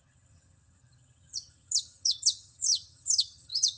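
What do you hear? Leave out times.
Caged saffron finch (canario criollo) singing in short bursts of sharp, downward-sweeping whistled notes.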